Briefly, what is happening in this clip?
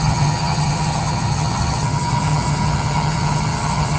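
1986 Pontiac Parisienne's engine idling steadily.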